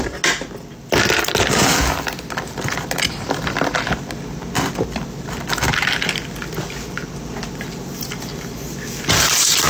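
Handling sounds around a glass mason jar of iced coffee: scattered clinks and knocks of glass and ice. Near the end comes a louder stretch of rustling and rattling, ending in a thud.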